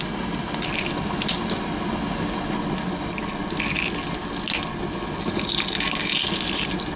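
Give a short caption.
Kitchen handling sounds: a pot, bowl and dishes knocking and clinking.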